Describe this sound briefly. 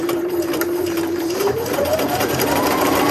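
Bernina 330 computerized sewing machine, freshly cleaned and oiled, stitching on a scrap of fabric to run off excess oil.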